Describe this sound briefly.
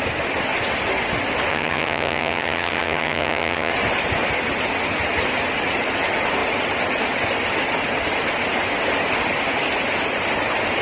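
Heavy rain falling steadily on a car's roof and windows, heard from inside the cabin.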